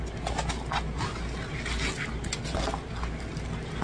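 Rolled diamond-painting canvas in a clear plastic sleeve being handled and unrolled: scattered crinkles and rustles of the plastic and canvas, with a sharper click about three seconds in.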